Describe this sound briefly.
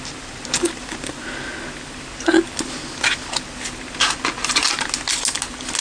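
A foil trading-card booster pack being torn open and crinkled in the hands.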